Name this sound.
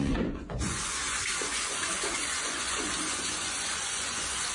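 water tap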